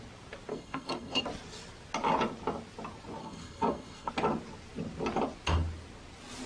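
Cast-iron hand-cranked meat grinder (Universal Food Chopper) being reassembled by hand: irregular light metal clicks and short scrapes as the cutter and front ring are fitted and screwed on, and a sharp knock with a dull thud about five and a half seconds in as the grinder is pressed down on the wooden workbench.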